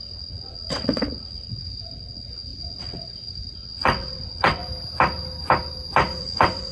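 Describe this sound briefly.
Large kitchen knife slicing fresh bamboo shoots, each stroke striking a wooden cutting board.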